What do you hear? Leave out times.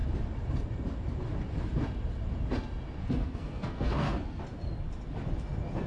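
Vikramshila Express sleeper coach running along the track, heard from its open door. A steady low rumble carries irregular wheel clacks over rail joints.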